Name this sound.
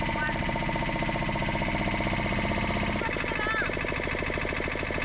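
boat engine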